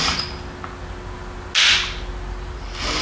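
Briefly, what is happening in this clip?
Bosch GSR 12V-15 cordless drill/driver's motor and gearbox running in several short bursts, speeding up and slowing down in one of them.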